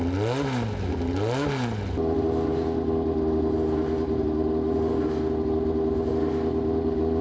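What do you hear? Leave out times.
Vintage race car engine idling and revved in quick throttle blips.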